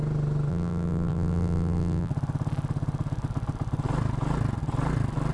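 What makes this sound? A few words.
motorcycle engine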